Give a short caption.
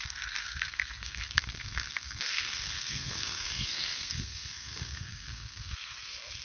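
Pieces of dove meat frying in oil in a small pan over a wood fire, a steady sizzle, with low knocks and rumbles now and then.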